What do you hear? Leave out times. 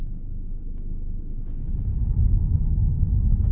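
Steady low rumble of road and wind noise inside a moving vehicle.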